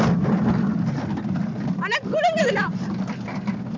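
Small roller coaster cars running along their track with a steady low rumble. About two seconds in, a rider gives a short high-pitched squeal that rises and falls.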